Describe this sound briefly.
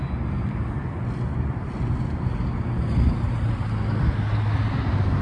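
Road traffic.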